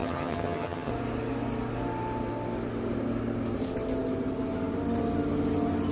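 Car engine and road noise heard from inside the cabin while driving: a steady low drone with a few faint tones above it.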